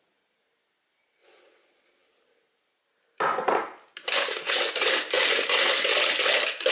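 Coil hand whisk with a wire spiral beating stiff egg whites and sugar in a ceramic bowl: rapid, continuous strokes of the wire against the bowl, starting about three and a half seconds in after near silence. The sugar is being whisked in until it dissolves into a glossy meringue.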